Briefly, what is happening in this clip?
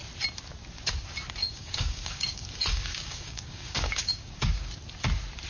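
Hands handling dry wood and camp gear to set up a campfire: an irregular run of sharp cracks, knocks and light clinks.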